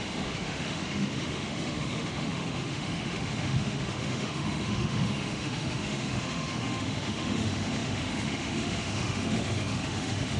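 Machinery of a polycarbonate sheet production line running steadily: a continuous low mechanical hum with a faint high whine, as the sheet is carried over rollers.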